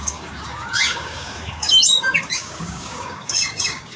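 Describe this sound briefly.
A pair of caged jilgueros calling to each other in courtship: short, sharp chirps and squawks, one or a few at a time, scattered irregularly, over a low background rumble.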